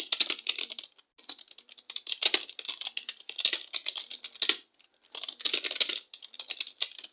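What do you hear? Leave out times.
Fast touch-typing on a full-size wired computer keyboard at about 45 words a minute: runs of rapid key clicks broken by brief pauses.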